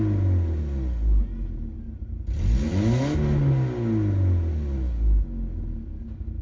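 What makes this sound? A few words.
car engine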